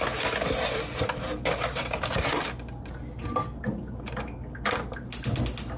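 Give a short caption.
Kitchen handling noises.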